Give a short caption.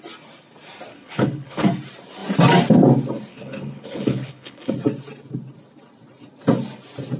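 Square pine legs and a laminated chipboard tabletop being slid and fitted together on a wooden workbench.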